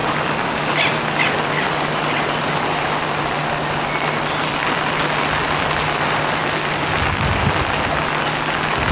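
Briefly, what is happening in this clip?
Steady rain falling, an even hiss.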